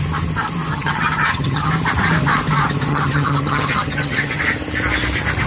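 A flock of laying ducks quacking and chattering, many short calls overlapping without pause. A single sharp knock sounds near the end.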